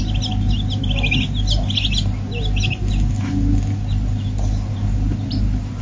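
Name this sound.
bird chick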